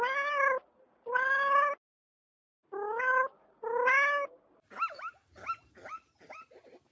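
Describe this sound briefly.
A dog barks about a dozen times in quick succession.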